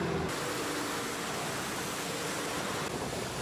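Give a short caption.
Engines of several off-road 4x4s, a Lada Niva among them, revving and pulling through deep mud, with tyre and mud noise.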